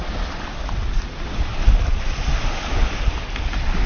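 Wind buffeting the microphone in a gusty low rumble, over a steady rushing hiss of wind that swells about halfway through.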